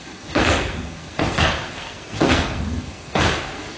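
Feet landing on a hard floor with each side-to-side speed-skater hop, a thud about once a second, some landing in quick pairs.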